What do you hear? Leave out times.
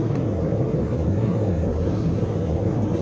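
Inside the cabin of an IndiGo Airbus A320-family jet in flight: the engines' steady roar and airflow noise, with a constant hum tone over it.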